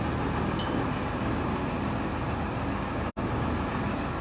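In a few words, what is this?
diesel engine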